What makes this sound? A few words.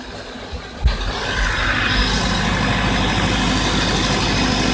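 vehicle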